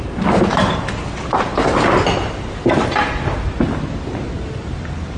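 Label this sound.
footsteps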